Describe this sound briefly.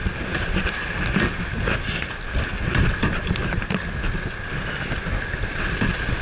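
Paddling a kayak on a river: a steady wash of water and wind noise on the microphone.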